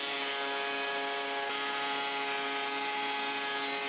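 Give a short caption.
DeWalt benchtop thickness planer running as it planes a rough cedar fence board.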